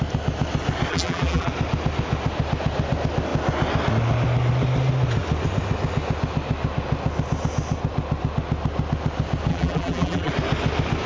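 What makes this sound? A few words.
motorcycle engine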